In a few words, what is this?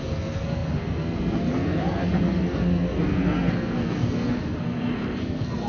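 car engine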